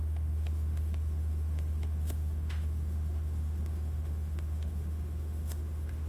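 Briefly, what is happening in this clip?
Steady low hum with light, scattered ticks of a stylus tapping against a tablet's glass screen during handwriting.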